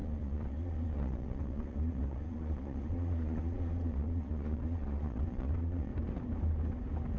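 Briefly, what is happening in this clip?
Steady wind rumble buffeting the microphone of a camera riding on a racing bicycle at speed, with a few faint clicks.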